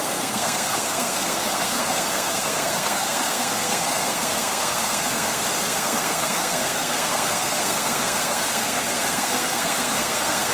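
Small rock waterfall pouring into a pond, a steady rush of splashing water.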